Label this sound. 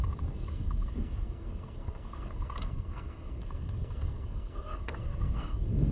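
wind noise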